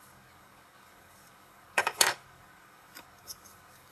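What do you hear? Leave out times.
Hard plastic clicks and clacks from a DX Ixa Belt toy as a Fuestle is slotted into its buckle and pushed home.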